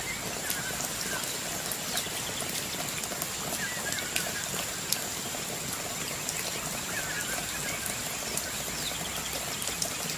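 Caramel-coated bread cubes sizzling and crackling in a frying pan as they are stirred with a wooden spatula, a steady patter of small crackles and clicks. A few faint, short high chirps come through it.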